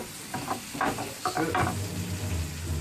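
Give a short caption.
Chopped onions sizzling in a frying pan while a wooden spatula stirs and scrapes them.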